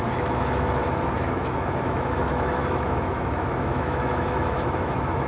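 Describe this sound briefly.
Semi-truck diesel engine running steadily at low speed, heard from inside the cab: an even drone with a couple of steady humming tones and a few small clicks.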